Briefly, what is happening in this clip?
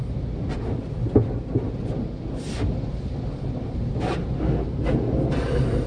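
Sonny's tunnel car wash heard from inside the car: hanging cloth strips and wash brushes rubbing and slapping over the body and glass with a steady low rumble.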